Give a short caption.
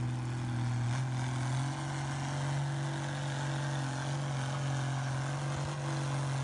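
Oliver tractor engine pulling a weight-transfer sled under load.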